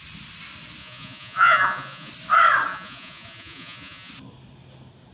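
Two short loud calls of an animal, about a second apart, over a steady hiss that cuts off suddenly near the end.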